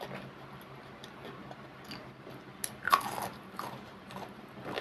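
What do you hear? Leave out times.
Close-miked eating sounds.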